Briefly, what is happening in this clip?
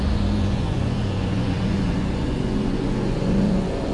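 Steady engine drone with a sustained low hum, most likely the Airbus A380's jet engines running at low power at the gate.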